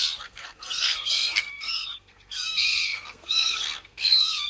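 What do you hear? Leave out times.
A flock of gulls calling, many short harsh squawks overlapping almost without pause.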